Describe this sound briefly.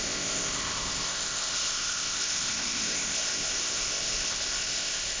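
Seaplane's propeller engine heard from inside the cabin while taxiing on the water: a loud, steady whine and drone.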